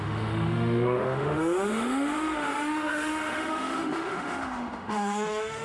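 A car pulling away hard, its engine revving up in rising pitch and its tyres squealing. A fresh tyre squeal comes about four and a half seconds in, then the sound fades as the car goes.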